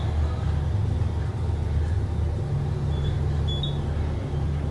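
Modernized traction elevator, originally Westinghouse, travelling upward, heard from inside the cab: a steady low hum and rumble from the ride.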